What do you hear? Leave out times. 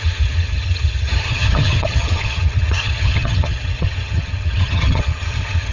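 Spinning reel cranked steadily while fighting a hooked giant trevally.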